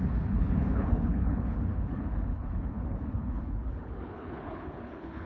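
Boeing 767 jet airliner climbing away at takeoff thrust, a steady deep engine rumble that fades as it recedes. About three and a half seconds in it gives way to a quieter jet sound with a faint steady whine from the next departing airliner.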